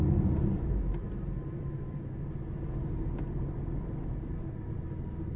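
Mercedes-Benz O550 Integro bus's diesel engine idling steadily while standing, easing a little lower about half a second in, with a couple of faint clicks.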